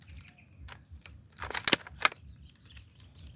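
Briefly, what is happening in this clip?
Spring-powered airsoft AR-15 rifle being handled and shot: a few sharp clicks and snaps.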